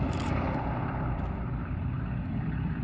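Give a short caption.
Four-engine WWII bomber's radial piston engines droning as it passes low with its gear down and climbs away, the rumble slowly fading.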